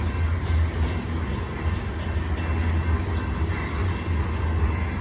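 Long freight train of covered grain hopper cars rolling steadily past, its wheels on the rails making a continuous low rumble.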